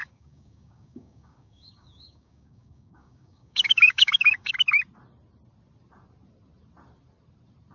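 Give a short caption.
Wild bulbul singing.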